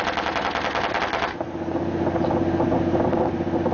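40 mm L/70 anti-aircraft gun firing a rapid automatic burst of evenly spaced shots, which stops about a second in. A steady low hum of ship machinery carries on underneath.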